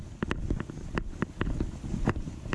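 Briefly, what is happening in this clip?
Handling noise from a GoPro clipped to a backpack chest strap, jolted with each walking step: a steady low rubbing rumble with frequent sharp clicks and knocks, some in quick runs.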